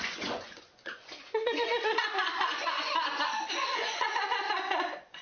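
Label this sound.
child laughter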